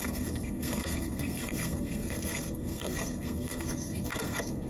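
Upper Deck hockey trading cards being slid off a stack one at a time from hand to hand, making faint soft ticks about every two-thirds of a second, with one sharper flick about four seconds in.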